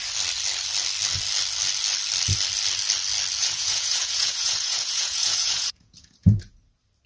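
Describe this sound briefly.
Aerosol spray cleaner hissing onto an outboard lower unit's bearing carrier, first in a quick run of short spurts.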